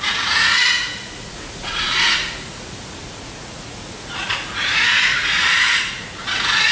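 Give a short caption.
Macaws screeching: harsh squawks one after another, about twenty of them in uneven runs with short pauses between.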